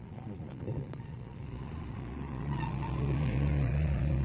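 Motorcycle engine running at a steady pitch, growing louder from about two seconds in.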